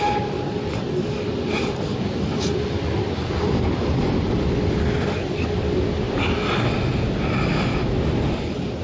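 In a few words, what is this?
footsteps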